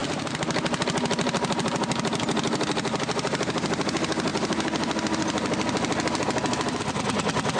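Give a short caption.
Landini hot-bulb (testa calda) single-cylinder two-stroke tractor engines working hard under ploughing load, with a fast, even, staccato exhaust beat.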